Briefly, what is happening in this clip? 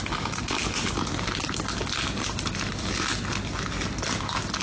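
Foil trading-card pack crinkling as it is handled and torn open.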